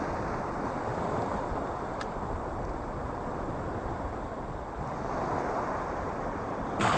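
Sea water washing around a wader, with wind on the microphone, as a steady rushing noise. About six and a half seconds in, a sudden loud rush of surf, a wave washing up against him, which then fades away.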